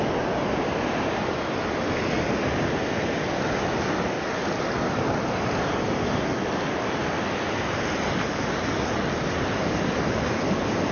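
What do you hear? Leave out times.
Ocean surf breaking and washing up over the sand in a steady rush.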